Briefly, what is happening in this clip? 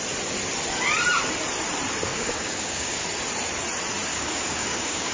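Steady rush of water from a rocky mountain stream and its cascades.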